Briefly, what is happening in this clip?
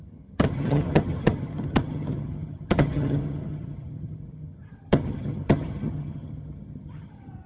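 Aerial fireworks shells bursting in a display.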